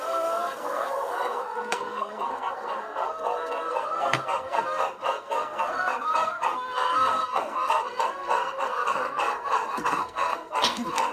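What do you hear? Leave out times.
A flock of brown laying hens clucking and calling together, many overlapping calls without a break, with scattered light clicks and knocks among them.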